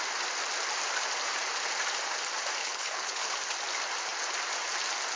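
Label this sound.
rain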